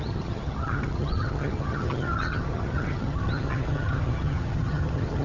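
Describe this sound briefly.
Outdoor ambience.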